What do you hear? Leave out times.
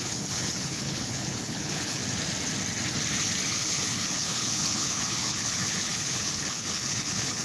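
Hot oil sizzling in a cast-iron skillet with rosemary sprigs and a garlic clove, with scattered clicks and taps.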